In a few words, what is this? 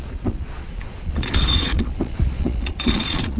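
ratchet wrench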